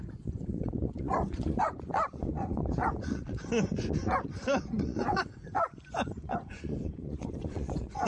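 A dog barking and yelping repeatedly in short, quick bursts.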